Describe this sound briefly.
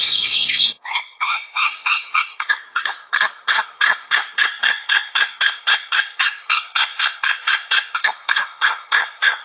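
A run of animal calls: sheep bleating several times.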